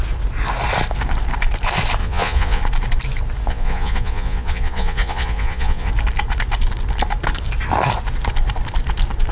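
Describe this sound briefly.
A person eating, chewing and biting into crunchy food.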